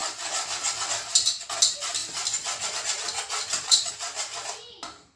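Wire whisk stirred rapidly round a metal saucepan, scraping and rattling through hot salt as rice is roasted in it to puff into muri. The quick scratchy strokes run for about five seconds, with a couple of sharper clicks, then stop abruptly.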